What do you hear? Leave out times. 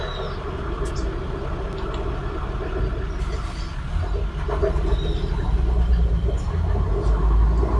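Street traffic noise from a car driving through city streets.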